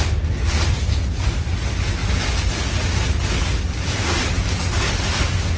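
Plastic packaging crinkling and rustling as it is handled, in irregular surges.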